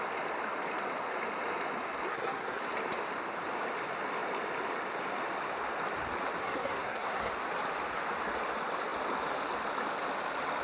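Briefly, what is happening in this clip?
Shallow creek water rippling and rushing steadily over gravel and sand.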